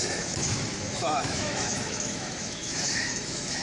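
Busy weight-room background: a steady haze of gym noise with a brief snatch of voice about a second in and a single sharp click a little before that.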